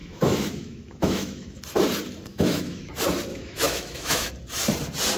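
Rhythmic scrubbing strokes against the floor of a sheet-metal box being washed out with a hose, a short thud about every two-thirds of a second, over a steady hiss of running water.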